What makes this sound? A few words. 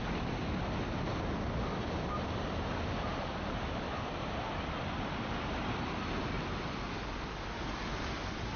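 ocean waves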